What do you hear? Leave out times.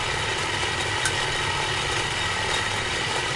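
Steady running of the air blower forcing air through a duct into the bloomery furnace during the smelt, a constant low hum with an even rush of air.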